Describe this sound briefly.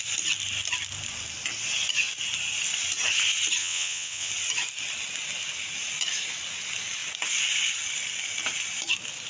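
Squid with ginger and onion sizzling in a hot wok as a spatula stirs it, with irregular clicks and scrapes of the spatula against the pan.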